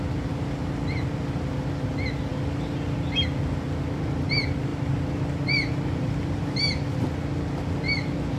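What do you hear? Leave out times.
A hawk calling over and over.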